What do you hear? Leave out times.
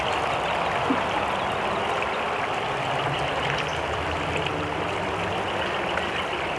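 Shallow stream flowing over stones and riffles: a steady rush of water.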